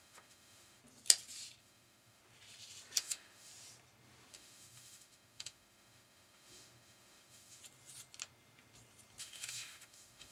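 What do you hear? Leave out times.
Hands handling a sheet of vegetable-tanned leather, paper cards and a matboard template on a cutting mat: scattered rustles, scrapes and sharp clicks.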